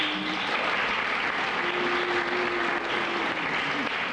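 Audience of schoolchildren clapping, starting suddenly just after the readers finish and keeping up a steady patter.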